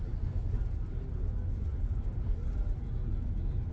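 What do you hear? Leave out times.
Steady low rumble of a shuttle bus's engine and tyres at highway speed, heard from inside the cabin.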